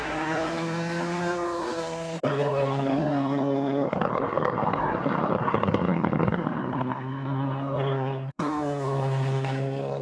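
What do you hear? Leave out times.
Turbocharged 2.0-litre four-cylinder of a Mitsubishi Lancer Evolution X race car, driven hard through corners: the engine note climbs and drops again and again as it revs, lifts off and changes gear, in several separate passes.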